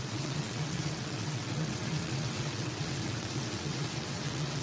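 Vegetables (onion, capsicum, peas and tomato) frying in oil in a wide black pan, a steady sizzle with a low hum underneath.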